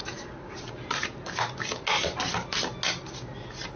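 A deck of tarot cards being shuffled by hand, cards slid from one hand to the other. After a quiet first second come irregular soft flicks and slaps of the cards.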